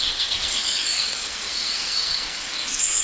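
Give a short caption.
Small birds chirping and trilling over a steady outdoor hiss.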